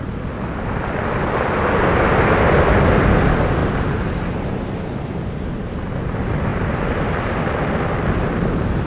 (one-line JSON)
{"title": "Patmos, Kipon, Griechenland - Brechende Wellen", "date": "2003-06-14 14:13:00", "description": "Kiesstrand\nJuli 2003", "latitude": "37.31", "longitude": "26.53", "altitude": "4", "timezone": "Europe/Athens"}